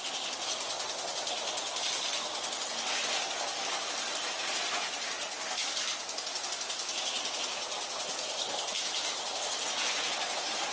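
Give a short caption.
Lego 12V model train running on its plastic track.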